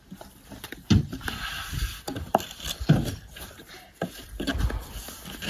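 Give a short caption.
Light rustling and scattered knocks of dough being rolled out for flatbread: a thin wooden rolling pin rolling and tapping on a wooden board, with hands handling dough and flour.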